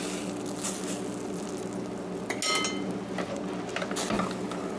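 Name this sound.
hand mixer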